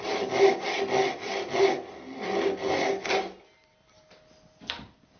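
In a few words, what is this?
hand saw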